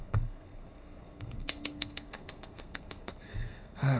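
A quick run of about a dozen light, sharp clicks in under two seconds, from working a computer at a desk, with a brief low vocal sound near the end.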